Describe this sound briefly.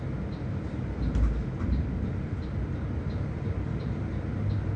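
Heard from inside a city bus on the move: steady engine and road noise.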